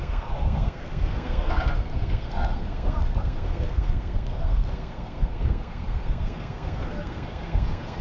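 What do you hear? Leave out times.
Wind buffeting the microphone: a loud, steady low rumble.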